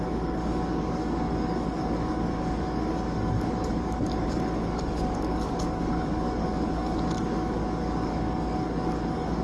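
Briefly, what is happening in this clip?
Steady room hum and hiss, with three short clusters of faint clicks from a sleeping dog's mouth smacking, as if chewing.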